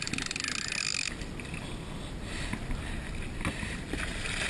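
Conventional fishing reel buzzing in a fast, even whir during a fight with a fish, cutting off abruptly about a second in. A couple of sharp knocks follow near the end.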